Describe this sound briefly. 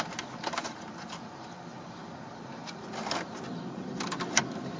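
VW T5 Transporter's heater blower fan running, a steady rush of air from the dash vents, with a few short clicks from the heater control dials being turned.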